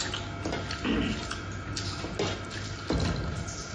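Wet eating sounds of rice and fish curry eaten by hand: a few short squishy smacks and clicks from chewing and the fingers working the food.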